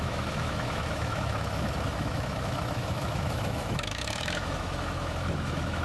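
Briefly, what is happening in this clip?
Fiat 850 4x4 tractor's diesel engine running steadily under load, mixed with the engines of other vintage tractors.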